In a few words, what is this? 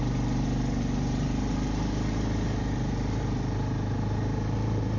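ATV engine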